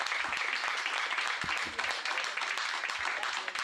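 Audience applauding, with steady, dense hand clapping throughout.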